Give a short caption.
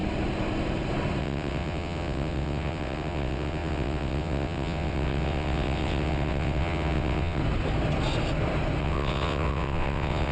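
In-cab sound of a 2005 GMC Sierra 2500HD's Duramax V8 turbo-diesel accelerating toward highway speed. The low engine drone climbs in pitch in a few steps, over a steady rush of road and wind noise that grows slowly louder. That wind noise comes largely from the driver's A-pillar.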